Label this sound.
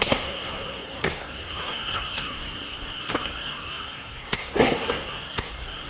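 seed sowing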